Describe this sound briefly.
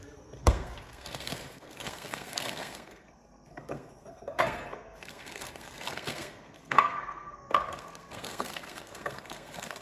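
A clear plastic bag crinkling and rustling as raw chicken pieces are taken out of it by hand and laid on a plate, with several sharp knocks of the pieces and plate on a stone countertop.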